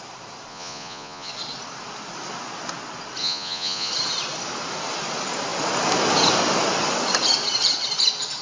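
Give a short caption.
Birds chirping in short bursts of quick, high, repeated notes over an outdoor background.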